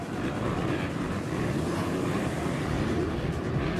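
Several motocross bikes racing past at once, their engines revving up and down over a jump and along the track.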